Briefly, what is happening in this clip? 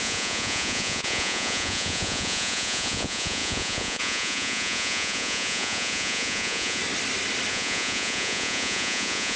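Steam hissing steadily from the standing Peppercorn A1 Pacific steam locomotive 60163 Tornado, its safety valves blowing off.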